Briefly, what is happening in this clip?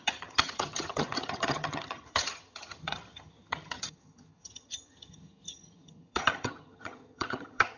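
Irregular runs of sharp tapping and clinking, like small hard objects being struck.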